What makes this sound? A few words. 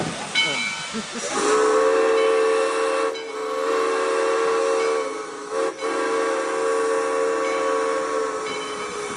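steam whistle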